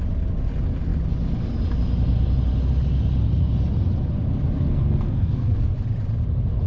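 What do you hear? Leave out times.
Cabin noise inside a Mitsubishi Fuso Aero Ace diesel coach driving in city traffic: a steady low engine and road rumble. The engine note rises and falls a couple of times as the coach speeds up and slows.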